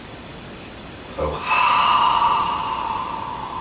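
A man's long audible breath out through the mouth, a steady hiss of about two seconds that fades toward the end, as part of a meditative breathing exercise.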